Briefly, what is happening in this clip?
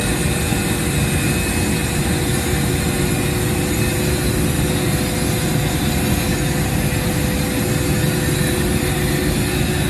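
Steady, unbroken drone of a running engine, with a low rumble and a constant hum.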